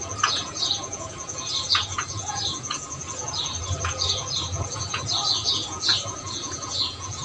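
Small birds chirping over and over, short falling chirps over a steady, fast, high-pitched pulsing, with a few soft clicks.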